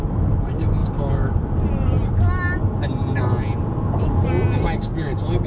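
Steady low road and engine rumble inside the cabin of a moving 2016 Mazda CX-5 Grand Touring, with voices over it.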